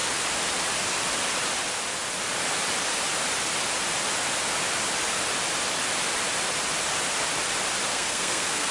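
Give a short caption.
Waterfall pouring off a rock ledge into a shallow pool.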